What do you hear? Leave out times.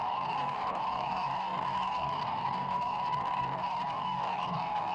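Vehicle driving on a highway, heard from inside the cab: a loud, steady high whine over a low engine hum.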